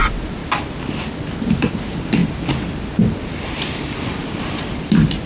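Scattered light clicks and knocks from hands handling the camera and then the drone's frame and wiring connectors, with a brief rustle at the start and the loudest knock about five seconds in.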